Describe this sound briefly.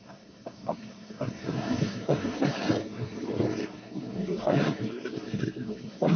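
Boat running across the water: wind buffeting the microphone in uneven gusts over water rushing along the hull, with a faint steady motor hum underneath.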